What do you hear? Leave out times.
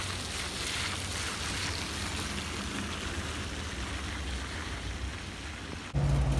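Steady hiss of rain and car tyres on a soaked road surface as a Porsche Panamera drives slowly past, with a low engine hum underneath.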